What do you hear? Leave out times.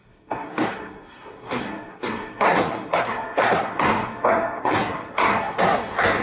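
Hockey stick blade striking a small ball and slapping the concrete floor during stickhandling.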